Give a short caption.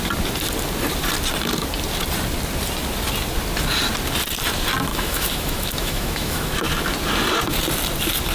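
Thin cord being wrapped and pulled around three small wooden poles for a tripod lashing: faint rubbing and scraping of cord on wood and hands, with a few short sharp clicks.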